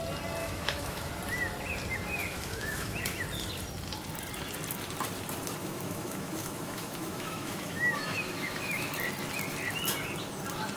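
Potato pops deep-frying in a pot of oil: a steady sizzle with many small crackles. Short bird-like chirps come in two spells, about two seconds in and again around eight seconds in.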